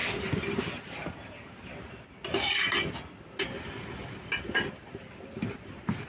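A wooden rolling pin works paratha dough on a stone board, then comes a short loud rush of noise and a string of sharp clinks and knocks from metal utensils around an iron griddle.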